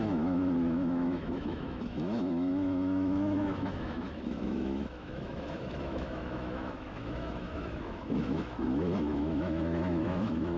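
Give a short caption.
Two-stroke dirt bike engine under way on a trail, revving up and falling back over and over as the throttle is opened and closed.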